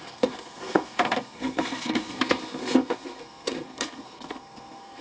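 Cardboard packaging box being handled by hand: the inner lid and flaps pressed and slid shut, with irregular taps, knocks and scrapes of card, which thin out near the end.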